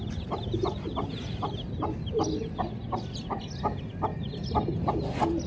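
Broody mother hen clucking steadily, about three short clucks a second, with her chicks peeping faintly.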